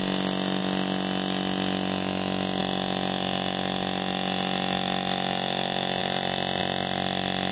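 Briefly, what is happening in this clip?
Brown CO2 engine, a small carbon-dioxide-powered model-aircraft motor, running steadily and spinning its propeller on its first test run after restoration.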